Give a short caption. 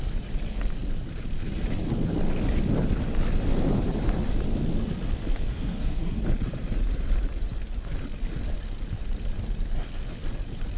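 Wind rushing over the microphone and knobby mountain-bike tyres rolling over a dirt forest trail at speed, with occasional knocks and rattles from the bike over bumps.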